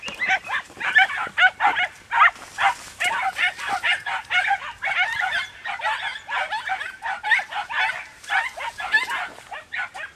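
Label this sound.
dog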